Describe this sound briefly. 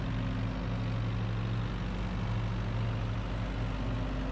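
Diesel engine of a JCB telehandler loader running steadily while it works its hydraulic arm, scooping silage and lifting it into a feed mixer wagon.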